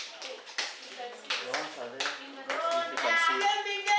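Hand claps, a handful spaced irregularly over the first two seconds, from a group of children, followed by voices speaking in the second half.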